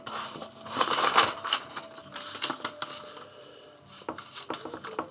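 Loose coloured sand hissing and rustling as a sand-painting board is tipped and shaken, in uneven bursts, with a sharp knock just after the start. Paper rustles briefly near the end as a sheet is laid over the picture.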